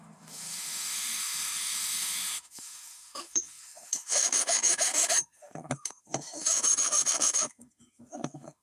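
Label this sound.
metal file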